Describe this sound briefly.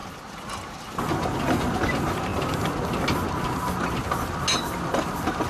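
Narrow-gauge train running past, its wheels clicking over the rail joints.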